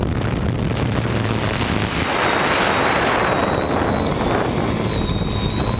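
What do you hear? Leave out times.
Hexacopter's electric motors and propellers whining, picked up by the camera mounted on the craft, over a steady rushing noise. The pitch of the whine wanders up and down as the motors speed up and slow.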